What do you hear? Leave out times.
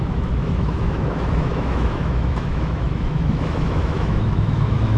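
Sea waves washing onto a sandy beach.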